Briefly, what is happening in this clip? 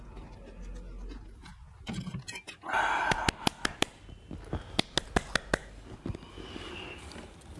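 Snack cheese balls being chewed.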